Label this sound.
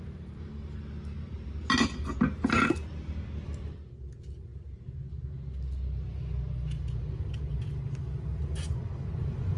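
plastic packaging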